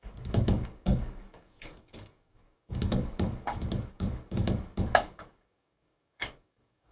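Hands unwrapping and opening a plastic-wrapped trading-card hobby box: two spells of crinkling and scraping handling noise, then two single taps.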